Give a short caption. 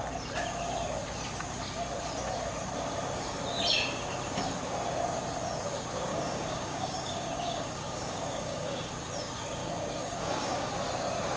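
Outdoor background noise with scattered short bird chirps over a steady high-pitched drone.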